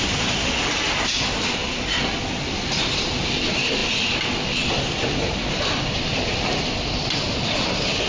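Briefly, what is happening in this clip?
Biscuit packaging line with a thermal transfer overprinter running.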